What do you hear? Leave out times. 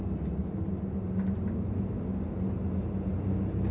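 Nissan Diesel ADG-RA273MAN city bus's diesel engine, heard from inside the passenger cabin, running steadily as the bus drives.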